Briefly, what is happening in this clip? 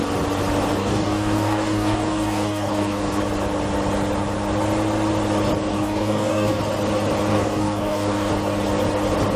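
Jet ski engine running steadily at towing speed, its even drone mixed with the rush of the wake spray.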